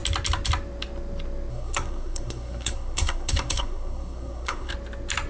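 Computer keyboard keystrokes: a quick run of key presses in the first second, then single presses spaced through the rest, as Ctrl and numpad plus are pressed repeatedly. A faint steady hum runs underneath.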